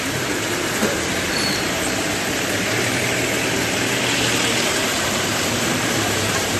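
A motor vehicle's engine running steadily as a low hum over even background noise.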